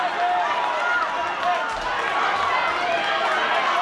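Boxing crowd in a packed hall shouting and calling out over a steady din of many voices during a bout.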